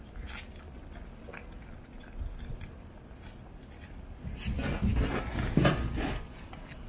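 Cats chewing food from a plate close to the microphone, a scatter of small wet clicks and crunches, with a louder stretch of them about four and a half to six seconds in.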